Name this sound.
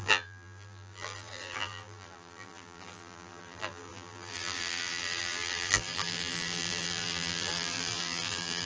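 gas stove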